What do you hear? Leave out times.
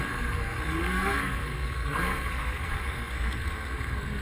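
Snowmobile engine running while riding along a trail, its pitch rising and falling with the throttle.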